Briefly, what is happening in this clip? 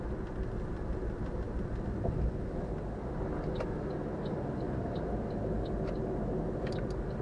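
Steady road and tyre noise with engine hum inside a car's cabin at expressway speed.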